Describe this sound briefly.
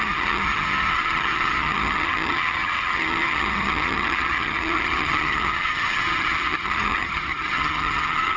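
Dirt-track race car engine heard from inside the cockpit at racing speed, loud and unbroken.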